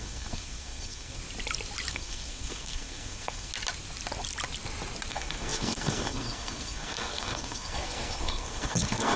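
Scattered splashes, clicks and knocks as a hooked pike is scooped up in a landing net and lifted into an inflatable boat, with a louder cluster of knocks near the end.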